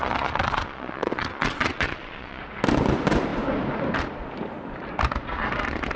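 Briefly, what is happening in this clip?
Fireworks display firing: rapid volleys of reports and crackling from comets and low-level bursts.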